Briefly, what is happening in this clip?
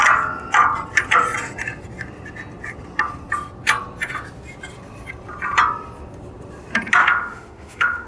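Irregular clicks, knocks and light clatter as a bandsaw's blade guard cover is handled and fitted into place on the blade guide post, about a dozen short sounds.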